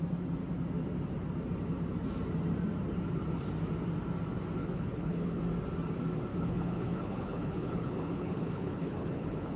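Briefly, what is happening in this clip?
Rubber-tyred Santiago Metro Line 1 train running at the platform.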